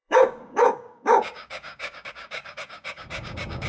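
A dog barks three times in quick succession, then pants rapidly, about six breaths a second. A low road rumble comes in near the end.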